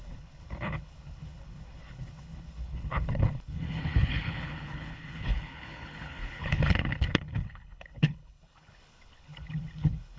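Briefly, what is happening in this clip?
Hull of a loaded Jackson Kayak Coosa HD fishing kayak moved across the ground to the water, heard through a camera mounted on the kayak.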